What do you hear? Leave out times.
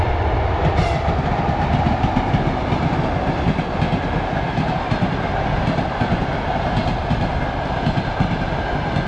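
EP1M electric locomotive sounding its horn as it approaches.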